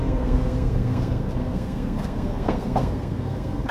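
A deep, steady rumble with a few faint clicks about two to three seconds in.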